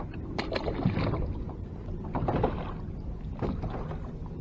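Wind and choppy water against a small fishing boat, with a few light clicks and rustles of hands handling a crappie, a jig and a spinning rod.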